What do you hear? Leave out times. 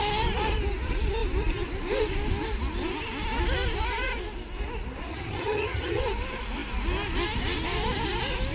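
Several off-road radio-controlled model race cars running together, their small motors whining up and down in pitch as they accelerate and back off, over a low rumble of wind on the microphone.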